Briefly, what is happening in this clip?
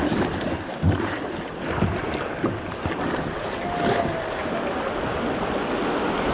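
Rushing water of a river cascade.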